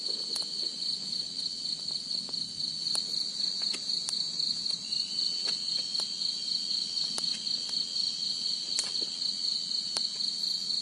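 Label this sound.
insects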